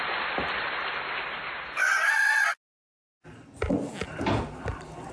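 A short rooster crow, loud and pitched, about one and a half seconds in, after a steady hiss that fades away; then, after a moment of silence, knocks and handling noises.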